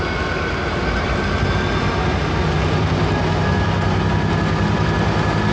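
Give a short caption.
Class 66 diesel-electric freight locomotive approaching on a freight train. Its two-stroke V12 diesel is running and grows steadily louder as it nears.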